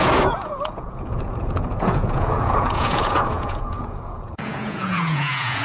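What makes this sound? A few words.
car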